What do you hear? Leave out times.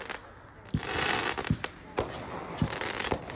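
Aerial fireworks going off in quick succession: many sharp bangs through the whole stretch.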